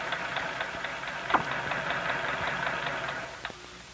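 Electric sewing machine stitching a seam, its motor running steadily with a light regular ticking. There is a sharp click about one and a half seconds in, and the sound drops away near the end.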